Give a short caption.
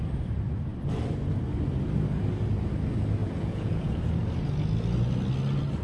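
Vehicle engines running in slow road traffic, heard from close behind a jeepney: a pitched engine drone that rises and falls.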